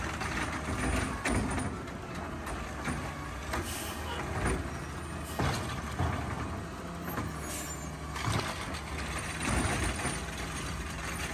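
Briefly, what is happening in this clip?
McNeilus automated side-loader garbage truck working a cart: the diesel engine runs steadily under repeated clunks and bangs as the hydraulic arm lifts, dumps and sets down the bin.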